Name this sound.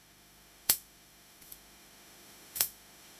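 duck bill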